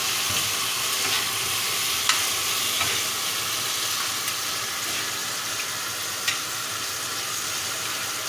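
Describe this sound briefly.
Egg, onion and tomato masala sizzling steadily in ghee on a tawa while a metal spatula stirs and scrapes it. A few short, sharp taps of the spatula on the pan.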